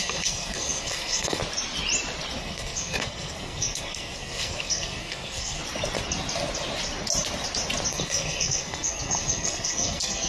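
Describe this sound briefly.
Wood campfire crackling, with sharp, irregular pops and snaps as the damp, smoky wood burns.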